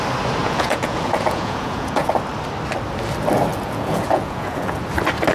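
Skateboard clacks on pavement: sharp knocks of the deck popping and landing, spaced irregularly with a quick cluster near the end, over a low steady hum of street noise.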